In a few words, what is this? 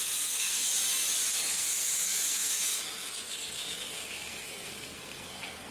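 angle grinder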